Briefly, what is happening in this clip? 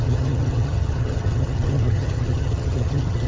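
Steady low background hum.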